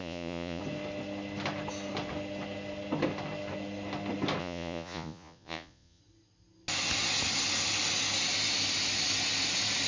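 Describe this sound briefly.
Kogan front-loading washing machine on a quick wash: the drum motor hums steadily while the wet load tumbles with small knocks.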